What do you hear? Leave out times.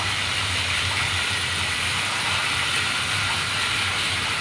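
OO gauge model steam locomotive (Bachmann J39) and its wagons running on the track: a steady, hissy whirr of the small motor and rolling wheels.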